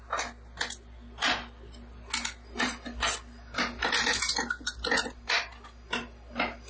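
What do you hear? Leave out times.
Two metal spatulas chopping and scraping freezing whipped cream on the chilled steel plate of a rolled ice cream machine.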